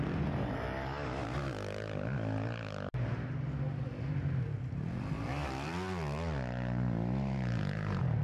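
500 cc motocross bikes racing past, engines revving up and down as the riders work the throttle through the turns, with more than one bike heard at once. The sound drops out for an instant a little under three seconds in.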